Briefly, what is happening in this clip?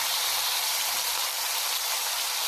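A whole chicken set into hot oil in an enamelled cast-iron Dutch oven.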